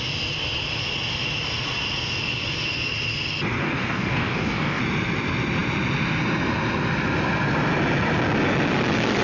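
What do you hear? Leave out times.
A B-1B Lancer bomber's four General Electric F101 afterburning turbofans running with a steady high-pitched whine as the bomber rolls along the runway.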